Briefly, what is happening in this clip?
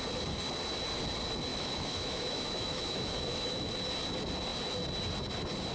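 Cab of steam locomotive No. 3025, a 2-8-2, rolling along: a steady, dense rumble of running gear and wheels on the rails under a thin, high, steady whine.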